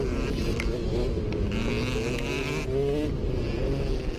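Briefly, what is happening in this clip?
Motocross bike engine running under throttle, its pitch wavering up and down as the rider works the throttle over the rough track, with heavy wind rumble on the onboard microphone.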